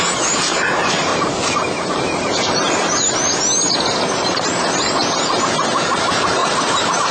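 Wild birds chirping, a quick run of short sweeping calls about two and a half to four and a half seconds in, over a steady outdoor hiss, with a fast ticking trill in the last few seconds.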